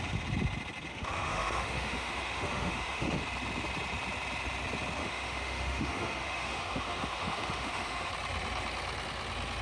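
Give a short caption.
John Deere 4010 tractor's six-cylinder engine idling steadily, with a few brief louder noises.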